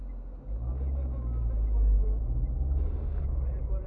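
Car engine heard from inside the cabin as the car pulls away and accelerates: a low drone that comes in about two-thirds of a second in, grows louder towards the middle and eases off near the end.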